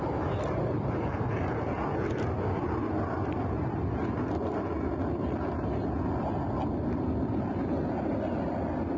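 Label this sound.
jet aircraft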